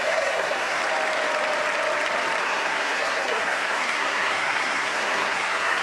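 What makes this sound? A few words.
applause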